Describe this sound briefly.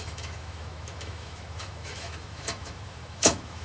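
Scattered light clicks and taps from handling a muzzleloader rifle during reloading.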